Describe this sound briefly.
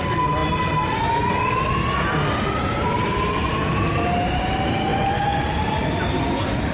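Alstom Metropolis metro train pulling away.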